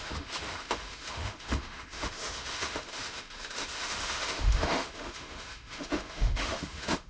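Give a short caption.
Rustling and crinkling of packets and other items being rummaged through in a cardboard box, with many small irregular knocks and clicks as things are moved.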